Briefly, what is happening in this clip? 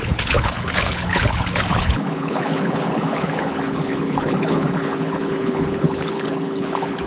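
Seawater sloshing and trickling among jetty rocks, with wind on the microphone and some crackling clicks.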